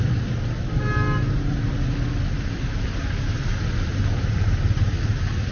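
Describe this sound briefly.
Street traffic.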